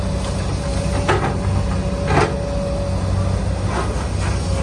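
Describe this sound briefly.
A steady low mechanical drone with a faint held tone, broken now and then by sharp clicks and scrapes of plastic toy trucks and a toy excavator being pushed through sand.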